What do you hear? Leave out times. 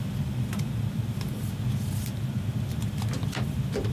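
Steady low room hum with a few sharp clicks or taps.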